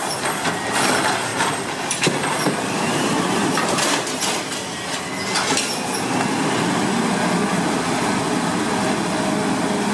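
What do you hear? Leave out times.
Wayne Curbtender automated side-loader recycling truck running steadily, its hydraulics working the arm that holds a cart upturned over the hopper.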